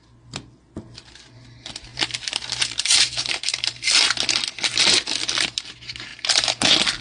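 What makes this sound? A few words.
card pack wrapper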